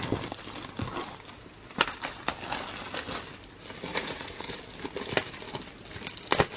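K-pop CD album packaging crinkling and rustling as it is picked up and handled, with a few sharp taps and clicks, the sharpest near the end.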